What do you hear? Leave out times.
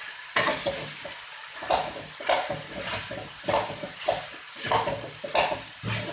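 Yellow noodles and vegetables stir-fried in a steel wok: a slotted metal turner scrapes and clatters against the pan in repeated irregular strokes over a steady sizzle.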